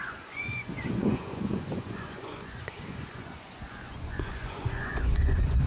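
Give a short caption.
Wild birds calling outdoors.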